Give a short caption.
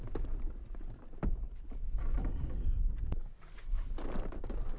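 Bell peppers being tipped from plastic picking baskets into a cardboard bulk bin, tumbling and knocking against each other in runs of dull thuds, over a steady low rumble.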